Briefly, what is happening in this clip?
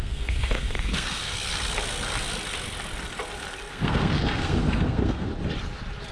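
Gravel bike riding over a rough, bumpy off-road track: wind buffeting on the microphone with a heavy tyre rumble and many sharp rattling knocks.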